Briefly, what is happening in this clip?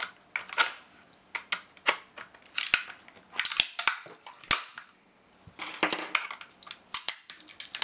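Hard plastic laptop battery case cracking and snapping as it is pried and broken apart with a screwdriver and pliers: a long, irregular run of sharp cracks and clicks, some loud.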